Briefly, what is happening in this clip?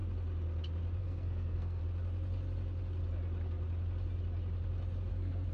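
Ursus 902 tractor's diesel engine running steadily under load as it pulls a mounted plough through the soil, a constant low hum with no change in pace.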